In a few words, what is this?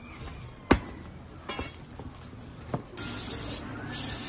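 spray can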